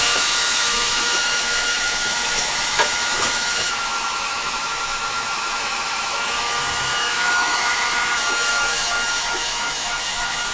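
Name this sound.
sewing machine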